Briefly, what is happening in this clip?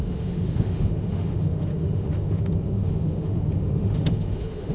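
Steady low road rumble inside the cabin of a Honda Odyssey Hybrid driving on studless winter tyres over a wet road, with a faint hiss and a few light ticks above it.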